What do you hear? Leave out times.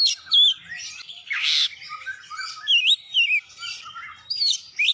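Oriental magpie-robin singing vigorously: a fast, near-continuous stream of varied whistles, rising and falling slurs and chirps, with brief pauses.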